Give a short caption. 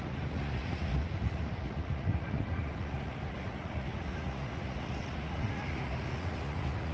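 Steady street traffic from cars and motor scooters driving past below: a continuous deep engine and tyre rumble.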